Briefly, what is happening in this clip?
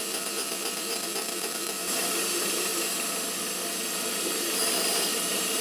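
Surface grinder wheel running and grinding the faces of two steel tool-post locking plates on the magnetic chuck, taking a fine cut, as the table traverses back and forth.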